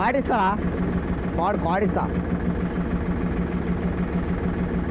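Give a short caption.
An engine idling steadily.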